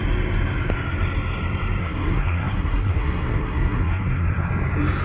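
Cabin noise inside a moving GAZ Gazelle Next (A64R42) minibus: a steady engine and road rumble.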